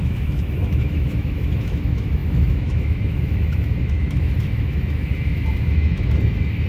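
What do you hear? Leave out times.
Shinkansen passenger cabin noise with the train running at speed: a steady low rumble with a faint high whine.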